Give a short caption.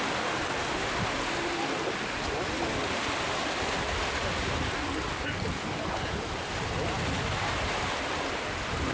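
Waves washing on the beach with wind rumbling on the microphone, a steady rushing noise.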